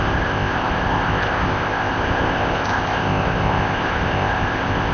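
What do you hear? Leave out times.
Railway station concourse ambience.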